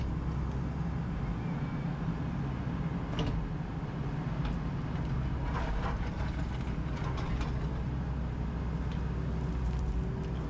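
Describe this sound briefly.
Excavator's diesel engine running steadily under digging load.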